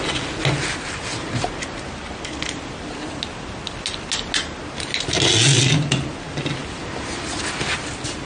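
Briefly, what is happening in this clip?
Plastic dolls being handled on a tabletop.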